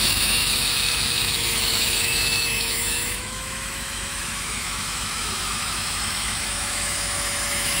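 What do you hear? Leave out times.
Handheld angle grinder with a cut-off disc running steadily and cutting through the metal inlet pipe of an aftermarket exhaust silencer, trimming it for welding.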